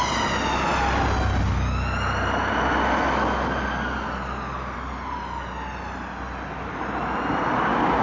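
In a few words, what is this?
siren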